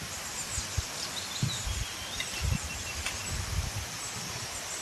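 Outdoor ambience: wind buffeting the microphone in irregular low gusts over a steady hiss, with a few faint high bird chirps about one and a half seconds in.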